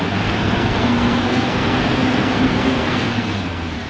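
Assault bike's fan flywheel whooshing steadily as the bike is pedalled and pushed hard in a sprint, with a low drone underneath; it starts to wind down near the end.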